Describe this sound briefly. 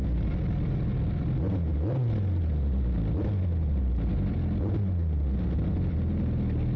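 Suzuki Hayabusa's inline-four engine running very loud, its pitch rising and falling again and again as the throttle is opened and closed.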